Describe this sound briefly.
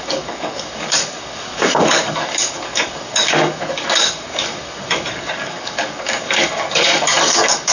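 Hand driver unscrewing the small quarter-inch bolts that hold a thermal copier's bulb assembly, with irregular clicks and small metal clinks.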